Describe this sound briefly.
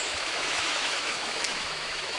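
Outdoor ambience.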